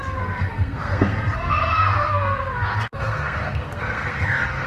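Bird calls: a long call that falls slightly in pitch, then another about two seconds in. After a sudden break, a few short calls near the end.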